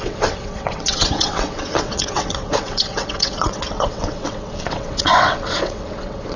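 Close-miked chewing and mouth smacks on glazed braised pork, mixed with sticky crackles of gloved fingers pulling the meat apart. There is one louder bite about five seconds in.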